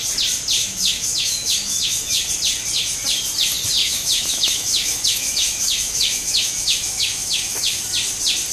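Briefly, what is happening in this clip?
Outdoor ambience.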